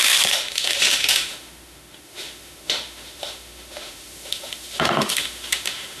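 Kitchen handling noise: a burst of rustling and rattling as a parchment-lined sheet pan is picked up, then a few light clicks. About five seconds in comes a sharper knock as the metal sheet pan is set down on a wooden cutting board.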